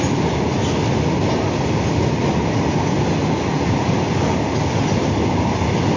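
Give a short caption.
Oil tank wagons of a long freight train rolling past on the rails.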